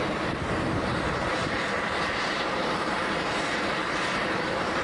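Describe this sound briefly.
Jet aircraft noise from a Boeing 777-300ER during pushback, a steady rushing hiss.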